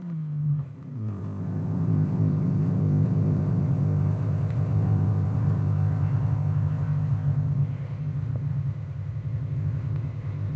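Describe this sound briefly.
Daihatsu Gran Max engine and exhaust, with an Alpino header and muffler and the stock resonator removed, heard from inside the cabin as the van accelerates.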